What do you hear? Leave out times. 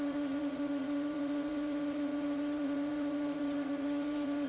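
A steady hum holding one unchanging note, with fainter overtones above it.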